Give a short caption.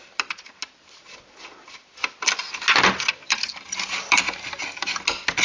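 A screwdriver working at a small circuit board inside a plastic calculator case.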